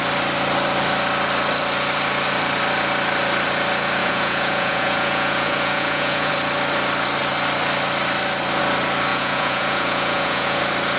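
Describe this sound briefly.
Small portable generator engine running steadily, without changing pitch, fuelled on hydrogen with part of its exhaust piped back into the intake.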